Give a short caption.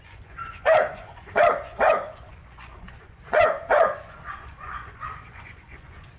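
Dog barking in short bouts of one to four quick barks, with a faint whine between bouts.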